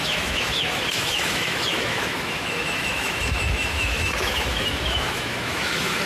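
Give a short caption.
Steady rain hiss with a small bird calling over it.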